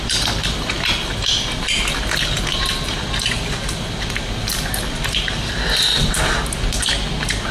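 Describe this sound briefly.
Boiled crawfish shells cracking and snapping as they are twisted apart and peeled by hand: a run of short, sharp cracks and crunches.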